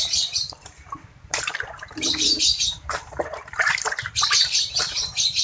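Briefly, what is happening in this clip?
Water splashing and sloshing in a plastic tub as hands wash catfish, in irregular bursts with a few sharper splashes.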